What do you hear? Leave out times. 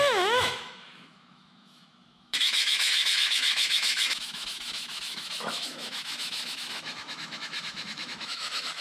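A handheld rotary sanding tool whines against the motorcycle's metal engine side cover, its pitch dipping and rising rapidly as it is pressed on and eased off. After a short pause, sandpaper is rubbed by hand on the metal in rapid back-and-forth strokes, smoothing out crash scuffs.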